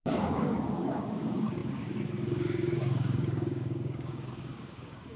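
Motorcycle engine running close by, loudest around the middle of the stretch and fading toward the end.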